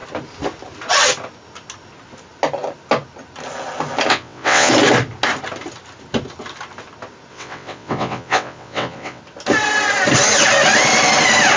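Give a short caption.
Cordless drill/driver driving screws through an aluminum bar bracket into the RV's wall cabinets.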